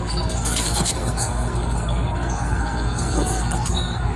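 A steady low mechanical hum in the background, with a few faint light knocks of the wooden crate being handled.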